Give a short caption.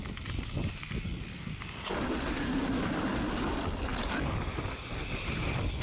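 Radon Jab enduro mountain bike descending a dirt trail at speed.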